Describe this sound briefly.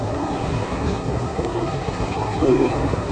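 Steady low rumble of heavy machinery: the diesel engines of mobile truck cranes running at a mine site.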